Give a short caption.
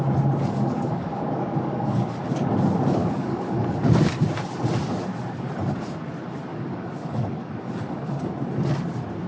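Steady rumble of a car driving, heard from inside the cabin: engine and tyre noise, with occasional bumps and knocks from the road.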